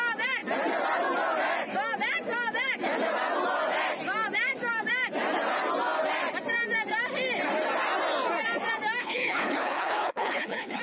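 Crowd of protesters shouting slogans together, the many voices coming in repeated shouted phrases every two seconds or so over a constant din of voices.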